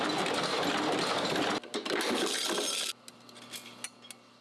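Loud, even noise of a screw-making machine that breaks off a little under two seconds in, then metal parts clinking against one another over a low hum, fading out near the end.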